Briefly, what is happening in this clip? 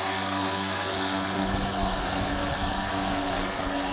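Ryobi 36V brushless cordless lawn mower with a 46 cm deck.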